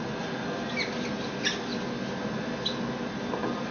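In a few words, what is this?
knife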